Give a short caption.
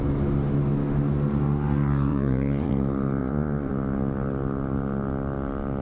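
Motorbike engine running at a steady cruising pace, a steady hum with wind rumbling over the action camera's microphone.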